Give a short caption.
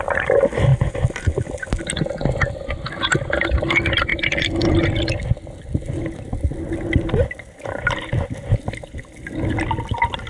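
Underwater water noise through an action camera's waterproof housing during a freedive: gurgling and rushing water with scattered knocks.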